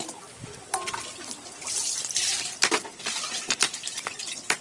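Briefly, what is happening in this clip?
A large knife chopping chicken on a wooden chopping board.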